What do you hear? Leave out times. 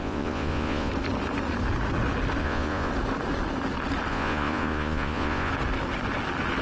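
Electric mountain bike ridden fast on a gravel track: tyres crunching and rattling over the gravel, with wind buffeting the microphone and a steady low hum underneath.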